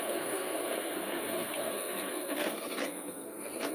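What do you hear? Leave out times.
A power tool running steadily with a hissing edge, broken by a few sharp clicks.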